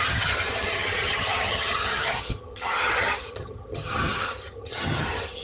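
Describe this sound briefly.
Aerosol can of lanolin rust-proofing oil spraying through a thin extension tube in hissing bursts.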